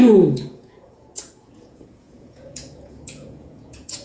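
A short vocal sound falling in pitch at the very start, then a few light clicks of a metal spoon against a glass plate.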